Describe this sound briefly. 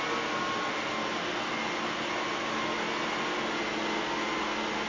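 Electrolux Olympia One (1401-B) canister vacuum cleaner running steadily, a constant motor whine with a clear high tone over the rush of airflow.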